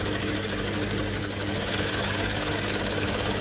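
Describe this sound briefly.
Juki industrial sewing machine running steadily as it sews a straight seam through cotton fabric, under a low steady motor hum.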